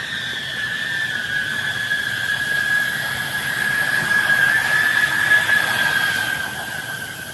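A 3-inch cinewhoop FPV drone's motors and propellers whining in flight, a steady high whine that wavers a little in pitch. It grows louder toward five or five and a half seconds in, then fades toward the end.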